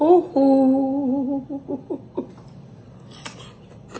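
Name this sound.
eating sounds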